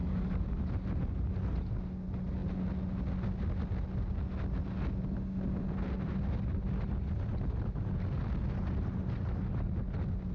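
Honda CBR600RR's inline-four engine running at a steady cruise, half buried under heavy wind rush on the bike-mounted microphone. The steady engine note drops away about seven and a half seconds in.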